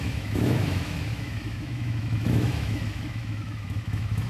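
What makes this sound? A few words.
motorcycle engine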